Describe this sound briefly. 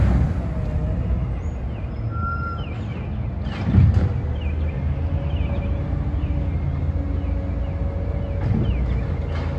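Garbage truck's diesel engine running steadily, its revs rising and falling again and again as the truck creeps along the street between bins, with a few sharp clunks along the way.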